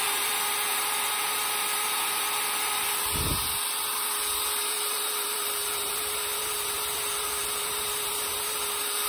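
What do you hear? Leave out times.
Zubr ZUBR-USHM-230-2100 PM3 angle grinder switched on.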